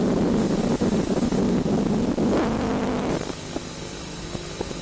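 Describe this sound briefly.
Playback noise from a VHS tape between recordings: a steady hiss and hum with a thin high-pitched whine.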